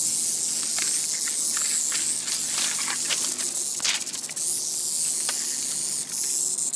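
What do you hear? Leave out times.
Northern Pacific rattlesnake buzzing its tail rattle in a steady, high-pitched defensive warning.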